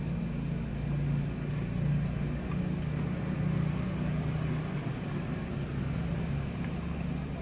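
A steady low motor hum, a little louder from about half a second in until past the middle, with a thin high whine held steady throughout.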